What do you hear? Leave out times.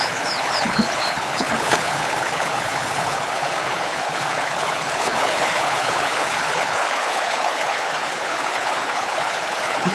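Mountain stream running with a steady, even rush of water.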